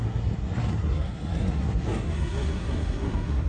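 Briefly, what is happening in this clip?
R33/R36 'Redbird' subway cars pulling into an elevated station: a steady low rumble of wheels and running gear on the rails.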